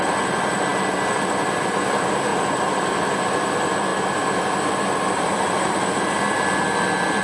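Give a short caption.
Aerospatiale Alouette II SA318C helicopter in cruise flight, heard from inside the cabin: a steady high whine from its Turbomeca Astazou turboshaft over a dense, even rush of rotor and airflow noise.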